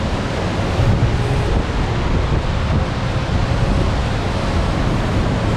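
A large waterfall's steady rush of falling water.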